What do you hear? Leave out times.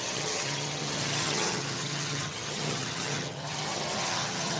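Several demolition-derby compact cars' engines revving hard over and over, with loud exhaust, the pitch of each one rising and falling as they accelerate and back up.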